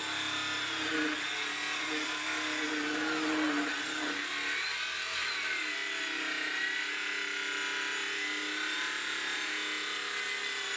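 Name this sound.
saw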